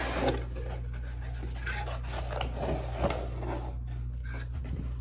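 Small cardboard box being opened by hand: irregular scraping and rustling of the flaps, with the rubberized shooting rest brushing the cardboard as it is lifted out. The rustling stops near the end.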